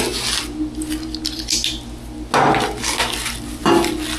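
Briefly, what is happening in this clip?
Packaging being handled on a workbench: a cardboard box pushed aside and a padded envelope holding a kit of small hardware picked up and set down. About five sharp knocks and clatters stand out.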